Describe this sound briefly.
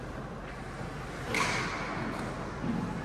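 Ice hockey play: a series of sharp thuds and knocks against the rink boards.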